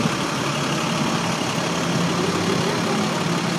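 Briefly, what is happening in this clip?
A large vehicle's engine idling steadily, heard as a low steady hum under traffic noise.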